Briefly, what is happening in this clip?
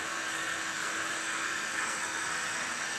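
Mori Seiki MS-850G lathe running steadily while its tool turns a cast iron chuck back plate: an even hiss of the cut over a steady low tone that sets in just as it begins.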